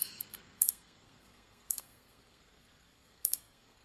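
Computer mouse clicking three times, each click a quick double tick, over quiet room tone.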